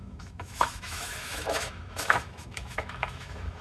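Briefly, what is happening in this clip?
Hardcover picture book being opened and its pages handled: faint paper rustling with a few light taps and clicks.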